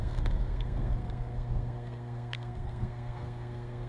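Wind buffeting the microphone, strongest in the first second, over a steady low hum, with a couple of sharp clicks.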